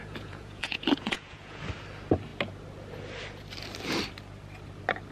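Camp coffee-making gear being handled: sharp clicks and clinks of lids, a metal mug and a spoon, with soft rustling and a hiss of about a second near the middle.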